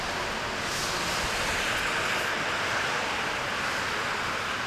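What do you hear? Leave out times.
Road traffic: engines of a slow-moving column of tractors and cars.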